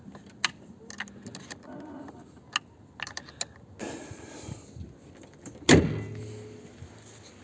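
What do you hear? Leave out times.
Scattered light clicks and metallic clinks from handling parts and tools on a car.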